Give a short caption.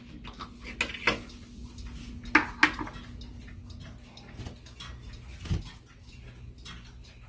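A 1970s Howard Miller 610-152 grandfather clock's Urgos movement ticking steadily.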